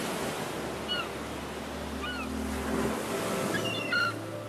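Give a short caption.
Ocean surf washing and swelling on a beach.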